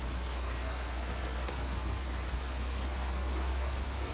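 Car driving slowly through deep floodwater: a steady rush and slosh of water against the car, over a constant low rumble from inside the car.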